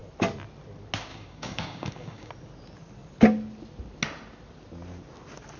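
Recurve bow shooting: a series of sharp cracks from bowstrings being released and arrows striking. The loudest comes about three and a half seconds in, followed by a short low twang.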